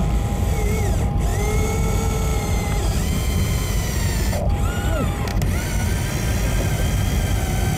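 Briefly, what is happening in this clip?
Electric motors of a Huina 1593 RC excavator whining as the boom, arm and bucket move, several tones starting and stopping with short pitch slides.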